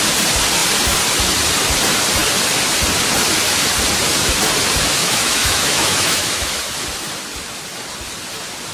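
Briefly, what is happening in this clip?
Small waterfall pouring down a rocky cleft between boulders: a steady, dense rush of falling water.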